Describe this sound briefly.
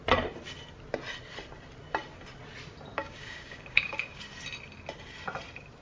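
Kitchen clatter of cookware and china: a nonstick frying pan and utensil knocking and scraping as gnocchi are tipped out into a porcelain bowl, with irregular clinks of dishes being handled.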